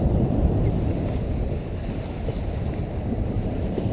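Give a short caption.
Water rushing and splashing past a sailing yacht's bow, heard from a camera out on the bowsprit, with wind buffeting the microphone.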